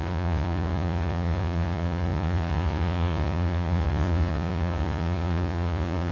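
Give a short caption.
Steady low rumble of a car driving on pavement, tyre and engine noise heard from inside the cabin.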